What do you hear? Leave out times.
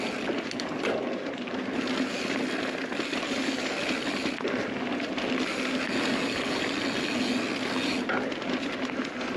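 Mountain bike rolling fast over a dirt singletrack.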